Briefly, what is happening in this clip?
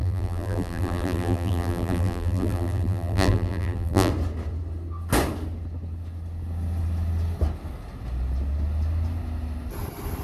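Heavy construction machinery at work: a deep engine drone with a few sharp knocks.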